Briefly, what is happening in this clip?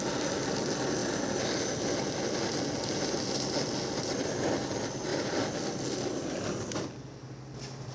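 Kitchen blowtorch flame searing the skin of a fish fillet on a wire rack.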